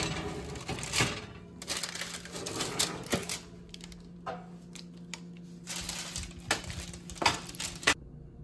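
Light, irregular clicks and crinkles of a parchment-lined metal baking tray being handled as it comes out of the oven, over a low steady hum that stops near the end.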